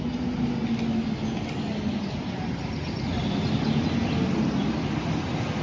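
Double-decker sightseeing bus driving past close by, its engine running with a steady low hum over street traffic noise.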